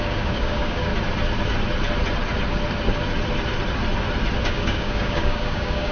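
Steady low background rumble with a faint hum, with a few light scratches of a marker writing on a whiteboard.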